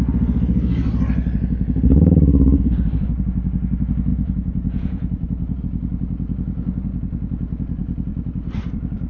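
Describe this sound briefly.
Motorcycle engine running under way, heard from the bike itself.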